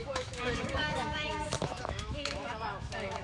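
Indistinct voices of several people talking in the background, none clearly in front.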